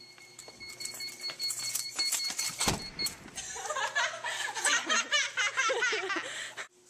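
Knocks and rustling from the camera being handled, a thump about two and a half seconds in, then a girl's high-pitched laughter for about three seconds that cuts off suddenly near the end.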